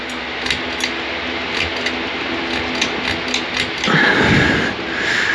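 Ceiling fan pull-chain switch clicking about a dozen times at uneven intervals as the chain is pulled again and again, testing a fan that isn't working. Near the end a breathy rushing noise takes over.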